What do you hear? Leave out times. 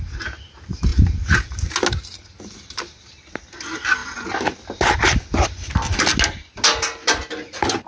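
Hands working a cable in black corrugated plastic conduit: irregular rustling, clicks and knocks.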